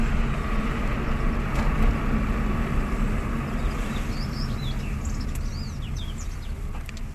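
Steady low road and engine rumble of a car driving, heard from inside the car, easing slightly toward the end. A few short high chirps come in during the last few seconds.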